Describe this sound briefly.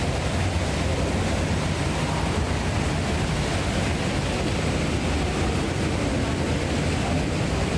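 Loud, steady rumbling background noise with indistinct voices in it.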